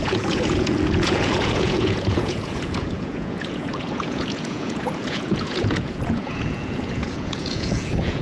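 Lake water lapping against a bass boat's hull, with wind on the microphone and a few sharp knocks, the clearest about five and a half seconds in.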